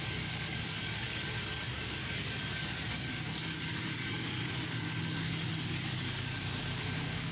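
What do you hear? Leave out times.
Motor yacht's engine running: a steady low hum that does not change.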